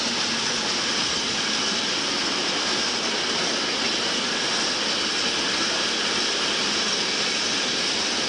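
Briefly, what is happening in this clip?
Freight train of hopper wagons rolling past close by: a loud, steady noise of wheels on the rails with a high-pitched ring.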